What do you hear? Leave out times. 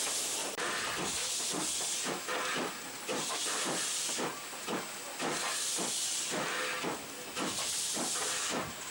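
Narrow-gauge steam tank locomotive 1047 moving slowly.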